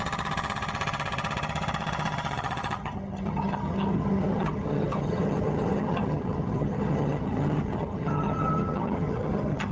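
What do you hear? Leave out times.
Hydraulic breaker hammer on a Case SV300 skid steer pounding into asphalt in a rapid, continuous stream of blows.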